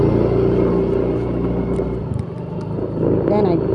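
Small motor-scooter engine running steadily on the move, its note falling away a little past halfway as the throttle eases.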